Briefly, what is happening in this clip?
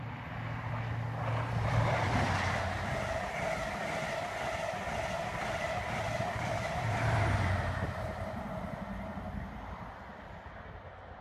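High Speed Train (InterCity 125) running through on the main line: the diesel drone of its class 43 power cars under a rapid clatter of coach wheels over the rails.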